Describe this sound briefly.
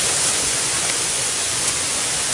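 Steady rushing hiss of a jungle waterfall close by, even and unbroken.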